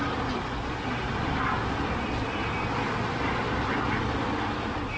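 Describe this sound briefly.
Motorcycle riding along a highway: steady engine, tyre and wind noise.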